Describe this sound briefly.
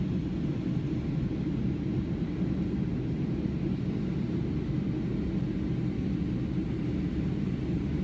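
Steady low rumble of a Boeing 737 in flight, heard inside the passenger cabin: jet engine noise and airflow over the fuselage, with no change throughout.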